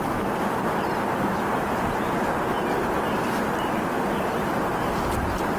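Outdoor ambience: a steady, even background hiss and rumble, with a few faint high ticks scattered through it.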